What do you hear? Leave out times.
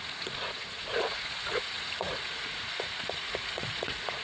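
Ground beef, bacon and burger patties sizzling in frying pans over a campfire, with a spatula stirring and scraping.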